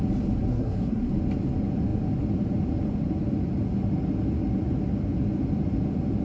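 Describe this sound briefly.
Steady cabin roar of a Boeing 767-300ER on approach, heard inside the cabin beside the wing and engine. The jet engine and airflow make a deep, even rumble with a faint steady hum running through it.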